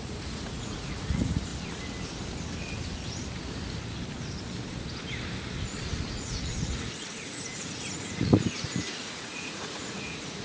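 Outdoor ambience: small birds chirping and trilling on and off over a steady background hiss, with two brief low thumps on the microphone, about one and a half seconds in and about eight and a half seconds in.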